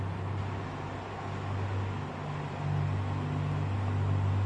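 Steady low droning hum of deep tones, with a second, slightly higher tone coming in a little over two seconds in, over a faint hiss.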